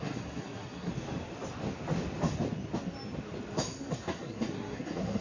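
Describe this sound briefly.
Mumbai suburban local train running, heard from on board at the open doorway: a steady rumble and rattle, with the wheels clattering irregularly over the rail joints.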